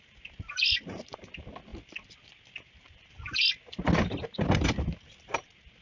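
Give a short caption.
Scattered knocks and clanks of a metal livestock chute and its gate being handled.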